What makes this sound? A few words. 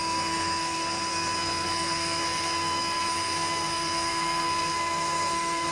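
power drill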